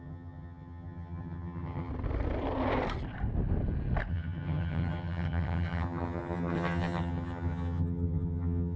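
Wind buffeting a GoPro microphone while a mountain bike runs fast down a loose gravel trail, tyres crunching, with a few sharp knocks as the bike hits rocks.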